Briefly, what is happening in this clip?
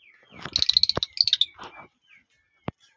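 Lovebirds chirping.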